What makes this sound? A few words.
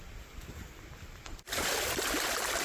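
lake waves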